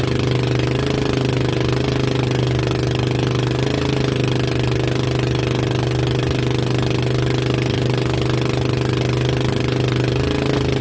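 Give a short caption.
Motorboat engine running steadily under way while towing a banana boat, its pitch wavering slightly now and then, over a hiss of wind and water.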